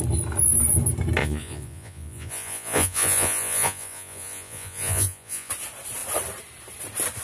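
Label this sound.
wood stove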